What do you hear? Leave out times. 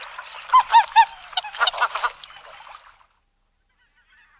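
A flock of greater white-fronted geese calling, with many honks overlapping.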